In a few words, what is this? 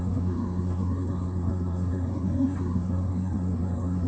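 excavator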